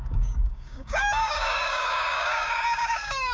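A voice imitating a police siren wail. About half a second in it jumps to a strained, held high note, then glides down in pitch near the end, over the low rumble of the car.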